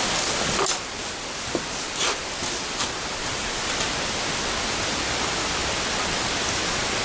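Steady hiss of background noise, with one sharp click about a second in and a few fainter clicks over the next two seconds.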